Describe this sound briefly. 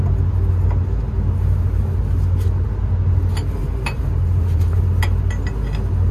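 Diesel engine idling steadily with a constant low hum, over which metal tools clink now and then against hydraulic pipe fittings.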